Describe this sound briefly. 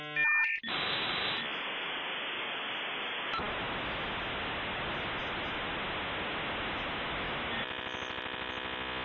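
Dial-up modem handshake.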